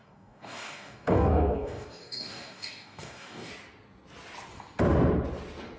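Two throwing knives striking a wooden target, each a sharp, loud thud that dies away with echo in the hall, about four seconds apart. A brief, faint metallic ring comes about two and a half seconds in.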